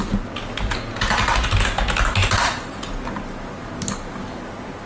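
Typing on a computer keyboard: a quick run of keystrokes from about one to two and a half seconds in, with a few single clicks before and after.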